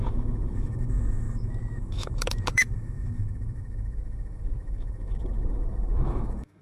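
Dashcam recording of a car driving: steady low road and engine rumble heard from inside the cabin, with a quick run of sharp knocks between one and a half and two and a half seconds in. The sound cuts off suddenly near the end.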